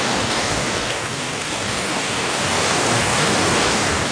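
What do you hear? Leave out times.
A steady, even rushing noise.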